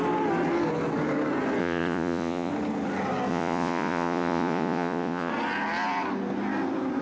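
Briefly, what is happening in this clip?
Several Lightning Sprint cars, small winged dirt-track sprintcars, racing together. Their engines rise and fall in pitch as they accelerate down the straights and lift for the turns.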